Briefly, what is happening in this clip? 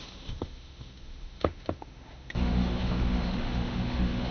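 A few light knocks.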